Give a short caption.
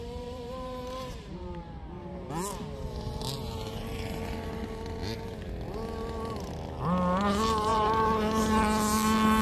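Small two-stroke petrol engines of RC Baja buggies revving up and down as the cars race, more than one engine heard at once.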